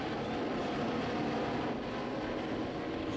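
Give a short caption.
Sport modified dirt-track race cars' V8 engines running at racing speed, a loud, steady drone of several cars at once.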